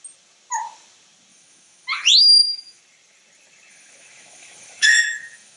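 African grey parrot whistling and calling: a short chirp, a brief call, then a loud whistle sliding steeply up in pitch about two seconds in, and a loud call of several tones together near the end.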